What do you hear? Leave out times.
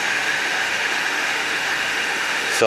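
Hamilton Beach 40898 electric kettle heating water short of the boil, giving a steady hiss.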